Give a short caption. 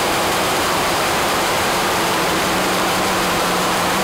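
Loud, unvarying machinery noise of a container ship's engine room.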